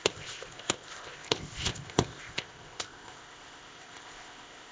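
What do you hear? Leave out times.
A Spikeball ball slapped down by hand onto the small round trampoline net and bouncing off it: a string of sharp, irregular slaps and taps.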